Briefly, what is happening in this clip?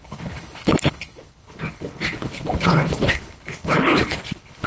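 Small dog growling and barking in play as it tugs at a blanket.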